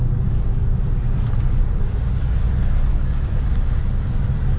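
Steady low engine and road rumble heard from inside a moving vehicle.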